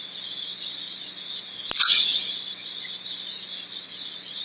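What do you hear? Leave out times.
A knife blade cutting down through a block of play dough and striking the laminated sheet on the table beneath.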